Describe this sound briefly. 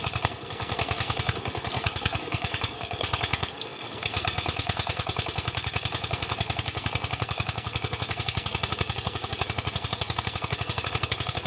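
Old single-cylinder Peter diesel engine running steadily under load, driving a tubewell pump by belt, with a fast, even knocking beat.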